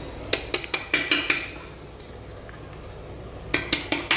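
Stainless steel mixer-grinder jar knocked and tapped against a steel plate to empty out ground bread crumbs. There are two bursts of sharp metallic clinks, one early with a brief ring and a second near the end.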